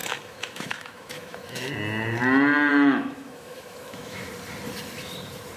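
A cow mooing once, about one and a half seconds in: a single call of about a second and a half that rises and then falls in pitch.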